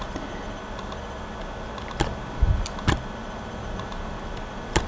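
A few faint, sharp clicks and one dull low tap over quiet room tone: a pen stylus tapping on a tablet while writing.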